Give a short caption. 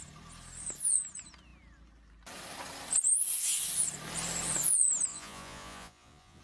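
A squeaky rubber duck squealing as a car tyre rolls onto it and squeezes it: a few very high squeaks that glide up and down, over the low rumble of the car.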